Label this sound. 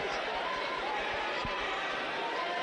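crowd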